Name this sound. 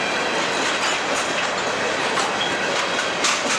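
freight train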